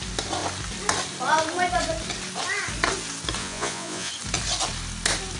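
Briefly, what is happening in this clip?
Food frying in a pan and being stirred: a steady sizzle with repeated scraping and clacking of a utensil against the pan.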